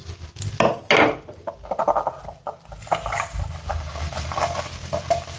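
A few sharp knocks of a frying pan and wooden spatula about half a second in, then the steady hiss of a gas stove burner flame with no pan on it.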